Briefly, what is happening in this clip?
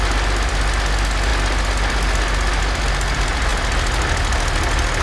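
Rolls-Royce Merlin XX V12 aero engine running on a test stand with its propeller turning.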